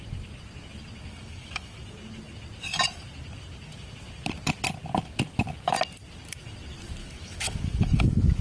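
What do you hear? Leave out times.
Knife blade cutting and tapping thin bamboo strips on a wooden chopping board.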